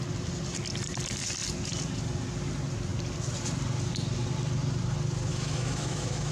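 Dry leaves crackling and rustling in a short flurry about a second in, over a steady low hum.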